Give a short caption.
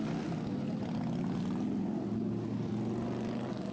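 A large group of motorcycles riding past together, their engines making a loud, steady drone with revs rising and falling.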